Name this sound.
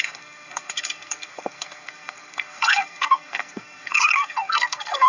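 small animal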